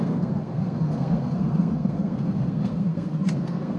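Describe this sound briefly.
Ride-on miniature railway train running along the track: a steady rolling rumble with a few faint clicks.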